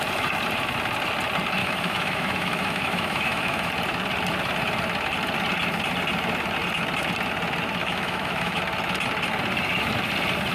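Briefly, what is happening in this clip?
Massey Ferguson tractor's diesel engine running steadily under load while it drags a home-made manure-spreading implement through dry soil, with scattered knocks.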